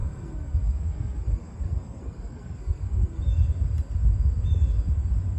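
Wind buffeting the microphone in uneven gusts, with a faint steady insect trill behind it and two brief faint chirps about three and a half and nearly five seconds in.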